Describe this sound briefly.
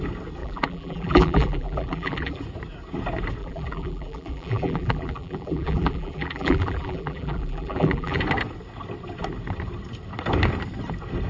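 Gusty wind buffeting the camera microphone in an uneven low rumble that swells and fades.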